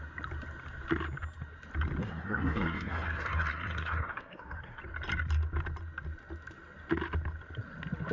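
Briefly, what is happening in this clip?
A scuba diver breathing underwater through a regulator.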